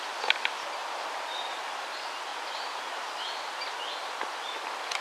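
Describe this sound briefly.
Small birds singing in quick repeated chirps over a steady outdoor hiss.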